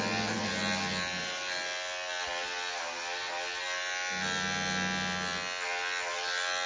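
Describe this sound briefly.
Wahl cordless pet clipper buzzing steadily as it shaves a Persian cat's long coat.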